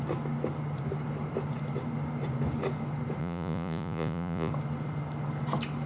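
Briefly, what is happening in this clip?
Close-up eating sounds: scattered wet clicks and squishes of chewing rice and corned beef eaten by hand, over a steady low hum.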